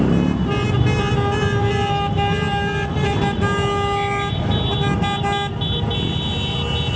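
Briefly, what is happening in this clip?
A procession of motorcycles riding slowly past with engines running.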